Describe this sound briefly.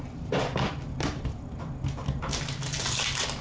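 Trading cards being handled.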